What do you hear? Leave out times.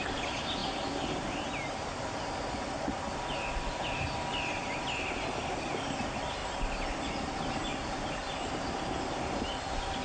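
Many short bird chirps and calls over a steady background hiss.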